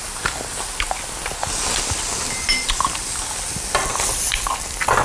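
Pork chops sizzling on a tabletop grill plate, with scattered clicks and taps of metal tongs and dishes. The sizzle grows louder near the end as the tongs move the meat.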